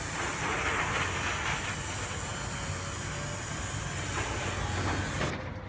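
Volvo tracked excavator's diesel engine running under load as it pulls down a warehouse's timber roof structure, with debris clattering and crashing over a steady engine hum; the crashing is loudest between about a half and two seconds in. The noise drops off suddenly about five and a half seconds in.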